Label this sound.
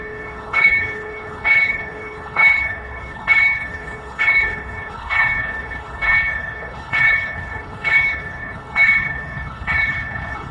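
crossing bell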